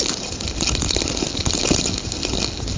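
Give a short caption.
Bicycle ride noise: an irregular run of small clicks, crackles and rattles over a low rumble as the bike rolls along paved road and towpath.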